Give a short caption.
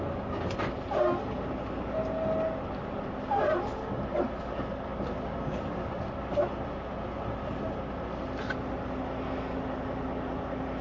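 Inside the cab of a Volvo semi-truck creeping through slow traffic: a steady engine and road drone.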